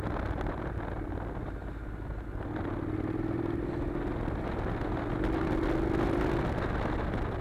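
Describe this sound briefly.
Honda NC700's 670 cc parallel-twin engine running as the motorcycle rides a gravel track, its note rising and falling with the throttle.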